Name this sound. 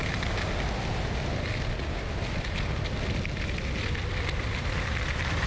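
skis on snow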